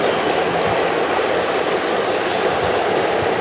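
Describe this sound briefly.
Shallow river water running fast over rocks and stones: a steady, even rushing with no let-up.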